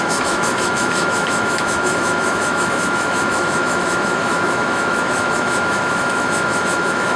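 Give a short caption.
Threaded valve-assembly end cap of a Kalibrgun Cricket PCP air tube being unscrewed by hand.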